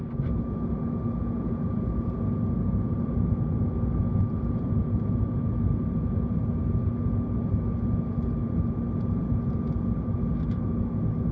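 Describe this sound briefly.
Cabin noise inside a Bombardier CRJ-200 airliner on descent: steady rushing airflow and the drone of its two rear-mounted GE CF34 turbofans.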